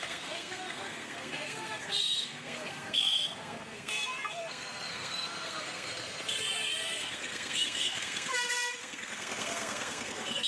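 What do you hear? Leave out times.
Busy market ambience: many people talking at once, with several short vehicle horn toots scattered through.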